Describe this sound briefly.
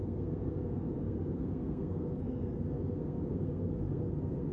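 Steady cabin noise inside an Airbus A321neo: the constant low drone of its Pratt & Whitney PW1100G geared turbofans and the rushing airflow around the fuselage. A few faint clicks sound over it.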